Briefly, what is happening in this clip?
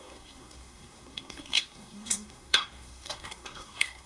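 Close-miked chewing of a mouthful of kottu roti, with many sharp, irregular wet mouth clicks and smacks, and the occasional tap of a wooden spoon on a ceramic plate.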